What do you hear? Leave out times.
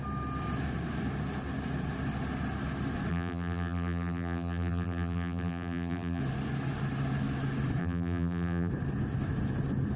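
New Holland CSX 7050 combine harvester running under load while cutting grain with a 6 m Geringhoff header: a steady engine drone with machinery noise, growing slightly louder as it comes closer.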